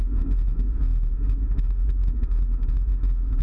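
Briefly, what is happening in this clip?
Mountain bike rolling along a gravel track: a steady low rumble of tyre and wind noise on an action camera's microphone, with a constant fine crackle of gravel under the tyres.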